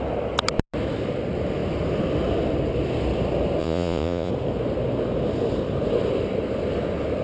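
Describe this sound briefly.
Steady noise of motorway traffic passing beneath a footbridge, mixed with wind on the microphone.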